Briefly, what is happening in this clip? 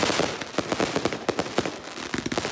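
Aerial fireworks going off.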